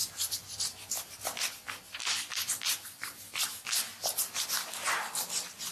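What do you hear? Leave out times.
Handheld multi-prong head-scratcher massager drawn through curly hair, giving a faint, irregular crackle of short scratchy rustles as the prongs rub the hair and scalp.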